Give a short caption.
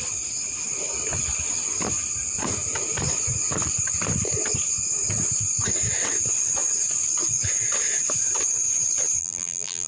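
A steady, high-pitched drone of insects, with irregular crackles and rustles of footsteps and brushing through leafy undergrowth.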